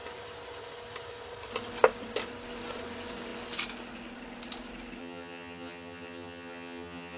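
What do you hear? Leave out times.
Small brass parts of an anniversary clock movement clicking and clinking as it is taken apart by hand.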